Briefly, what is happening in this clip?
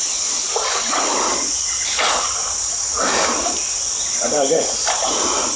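Insects chirring in a steady high-pitched drone.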